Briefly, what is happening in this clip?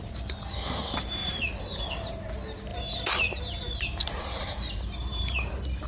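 Close-up eating sounds of snail curry with rice.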